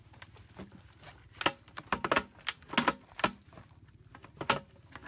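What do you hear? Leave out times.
Hard plastic parts clicking and knocking together as a corrugated plastic pipe, PVC fittings and a plastic bottle are handled and fitted into a plastic container, in irregular clusters of sharp clicks.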